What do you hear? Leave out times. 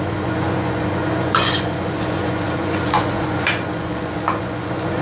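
Metal spatula scraping and knocking against a stainless steel wok as fried rice is scooped into a bowl.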